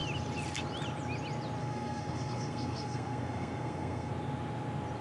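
Small birds chirping: many quick, high, downward-sliding chirps and a few warbled notes, over a steady low rumble.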